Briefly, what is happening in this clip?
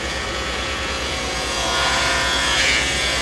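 Table saw running steadily.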